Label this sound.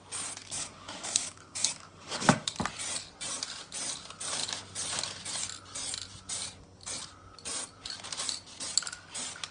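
spray can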